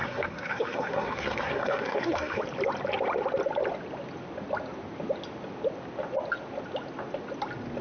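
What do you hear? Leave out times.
Coolant being poured into a fill funnel on the radiator filler neck, splashing and gurgling as it drains into the radiator while the emptied cooling system is refilled.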